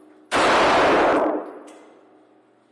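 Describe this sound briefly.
Three pistol shots fired in an indoor shooting range.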